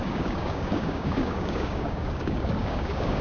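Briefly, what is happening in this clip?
Small waves washing and splashing over a rock shelf at the water's edge, with wind buffeting the microphone in a steady low rumble.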